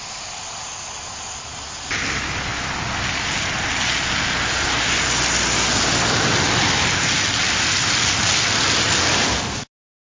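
Car traffic on a wet, slushy road: a steady hiss of tyres on slush and wet tarmac that jumps louder about one and a half seconds in and swells as a car passes close, then cuts off suddenly at the end.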